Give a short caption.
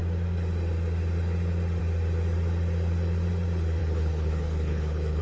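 Komatsu crawler bulldozer's diesel engine running hard as the dozer pushes a load of earth and rock, a steady low drone whose pitch shifts a few times as the load changes.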